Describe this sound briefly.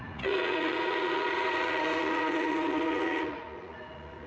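A MARC diesel locomotive sounds its air horn on the approach to a grade crossing: four blasts in the crossing-signal pattern.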